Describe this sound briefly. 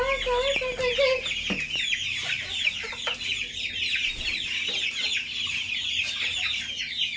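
A flock of young gamefowl chicks peeping: many short, falling peeps overlapping without pause.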